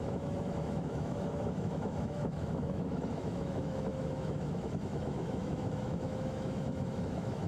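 A car driving at highway speed, heard from inside the cabin: steady road and engine noise, with a faint thin whine that holds roughly one pitch, drifting slightly.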